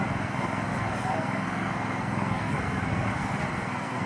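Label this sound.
ambient noise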